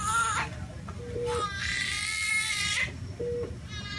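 Newborn baby girl with a cleft palate crying: a short cry near the start, then a longer, louder cry from about one and a half seconds in to three seconds in.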